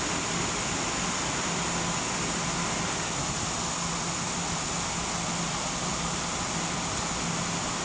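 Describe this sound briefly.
Steady hum and rumble of an electric commuter train standing at an underground platform, its onboard equipment running, with faint steady tones through it.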